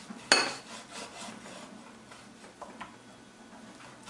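Kitchen knife cutting raw beef neck into small pieces on a wooden cutting board: one sharp knock about half a second in, then quieter taps and scrapes of the blade.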